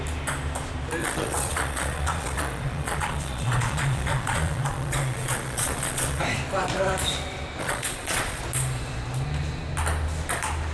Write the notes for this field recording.
Descripción: Coliseo de la Universidad de Medellín (Zona de Ping Pong). Sonido tónico: pelotas de Ping Pong, gente hablando y saltando, vehículos transitando. Señal sonora: silbato, pitos de vehículos. Técnica: Grabación con Zoom H6 y micrófono XY, Grupo: Luis Miguel Cartagena, María Alejandra Flórez Espinosa, María Alejandra Giraldo Pareja, Santiago Madera Villegas y Mariantonia Mejía Restrepo.